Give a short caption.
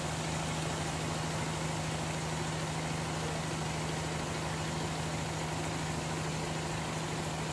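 Band sawmill machinery running steadily with a deep hum.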